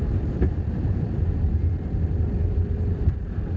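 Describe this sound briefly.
Steady rumble of a jet airliner's cabin in flight: turbofan engine and airflow noise heard from a window seat over the wing, with a faint steady hum above the rumble.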